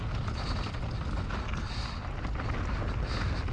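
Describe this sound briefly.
Mountain bike descending a dirt and gravel trail at race speed, heard from a rider-mounted camera: wind buffeting the microphone, tyres running over dirt and loose stones, and frequent knocks and rattles as the bike hits bumps.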